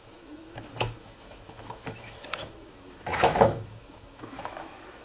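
Packaging handled while a boxed figure is pulled from a shipping box: a few light knocks, then a short sliding, rustling scrape about three seconds in.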